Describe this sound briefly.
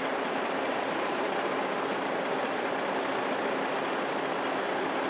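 Heavy trucks' diesel engines running steadily, an even, unbroken rumble and hiss.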